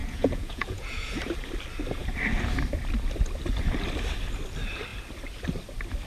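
Small waves slapping and splashing against the hull of a drifting jet ski in irregular knocks, with wind rumbling on the microphone.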